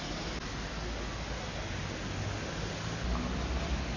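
Steady outdoor street noise, a hiss-like haze of distant traffic with faint voices, and a low rumble that grows louder near the end.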